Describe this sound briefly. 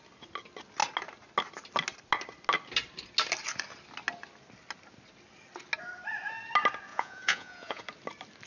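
Metal ladle clinking and scraping against an aluminium cooking pot and a bowl as curry is served out, a quick run of short sharp clinks.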